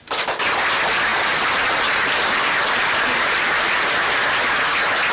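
Loud audience applause, many hands clapping at once, starting abruptly just under half a second in and holding steady.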